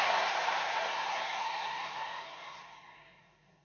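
A congregation shouting its response to the prayer all together, a wash of many voices that fades away over about three seconds.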